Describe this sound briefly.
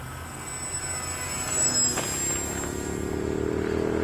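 Electric motor and propeller of a Hacker SkyCarver radio-controlled glider in powered flight, the pitch rising and falling as it passes.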